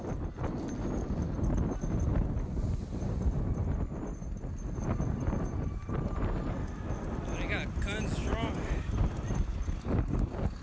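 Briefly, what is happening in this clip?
Running footsteps slapping on the street, with a heavy rumble of wind and handling on a phone microphone carried at a run.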